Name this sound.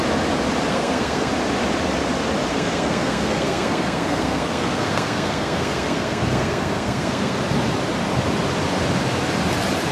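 rushing noise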